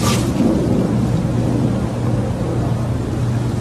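A steady low hum with a rumble beneath it, and one brief hissing sound about a quarter of a second in.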